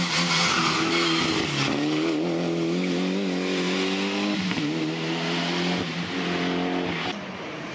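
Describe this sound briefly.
Mitsubishi Lancer Evolution's turbocharged four-cylinder engine driven hard, its pitch climbing and dropping again and again through gear changes and lifts for the bends.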